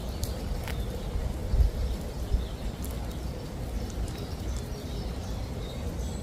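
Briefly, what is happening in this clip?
Birds chirping over a steady low outdoor rumble.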